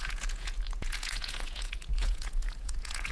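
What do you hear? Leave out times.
Clear glitter slime being stretched, folded and squeezed by hand, giving a dense, continuous crackling of many small pops and clicks.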